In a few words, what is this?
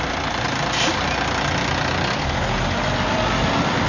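dump truck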